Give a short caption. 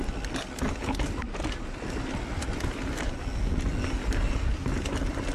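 Mountain bike ridden over rough, rocky singletrack: tyre noise on dirt and rock with constant rattling clicks from the bike, and wind rumbling on the microphone.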